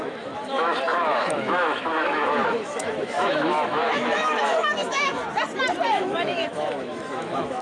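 Overlapping chatter of several people talking at once close by, with laughter about four seconds in.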